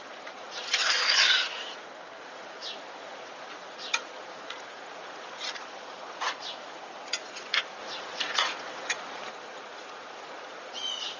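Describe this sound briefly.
Metal spoon stirring crawfish tails and corn in a cast-iron Dutch oven.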